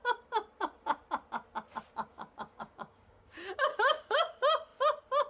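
A woman laughing heartily in a laughter-yoga exercise: a quick run of rhythmic "ha-ha-ha" pulses, about five a second, that trails off, a brief pause about two and a half seconds in, then a second loud run of laughter.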